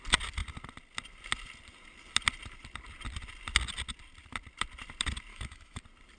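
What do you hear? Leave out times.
Downhill mountain bike rolling fast over a rough dirt trail covered in dry leaves: steady tyre rush with frequent sharp knocks and rattles from the bike over bumps and roots.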